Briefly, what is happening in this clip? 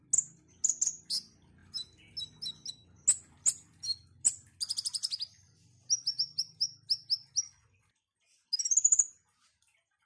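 A male kolibri ninja sunbird singing: fast, high twittering phrases of sharp chirps and buzzy trills, repeated one after another.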